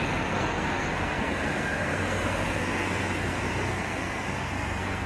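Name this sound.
traffic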